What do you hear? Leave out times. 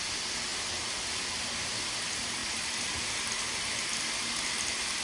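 N scale model trains running on the layout track.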